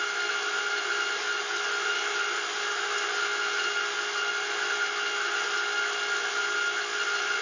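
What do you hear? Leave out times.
Electric motor driving a hydraulic oil pump on a test bench, running at a steady speed: a steady whine of several pitches over a hiss, with no change in speed.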